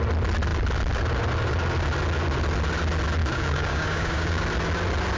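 Onboard sound of an IAME X30 125cc two-stroke kart engine running hard at racing speed. Its pitch sags a little about halfway through as the kart goes through a corner, then climbs again as it accelerates out.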